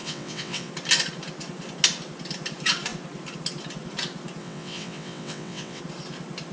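Sparse, irregular metallic clicks and clinks, roughly one a second, of a hand wrench working the clamp bolt on a motorcycle's stock exhaust can, over a low steady hum.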